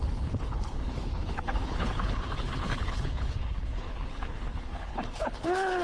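Mountain bike rolling downhill on dry dirt singletrack: tyres rumbling over the trail, the bike rattling and knocking over bumps, and wind buffeting the microphone. Near the end a short pitched tone rises and falls.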